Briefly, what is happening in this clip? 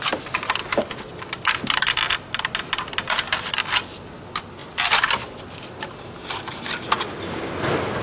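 Scattered, irregular plastic clicks and short scrapes as a pocket screwdriver pries the locking clips of a power window switch assembly apart and the switch is worked out of its plastic bezel.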